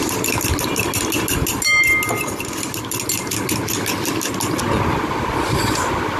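Fork beating an egg in a ceramic bowl: rapid clinks of the metal fork against the bowl, several a second, with one louder ringing clink about one and a half seconds in. The beating stops about four and a half seconds in, leaving a steady low background noise.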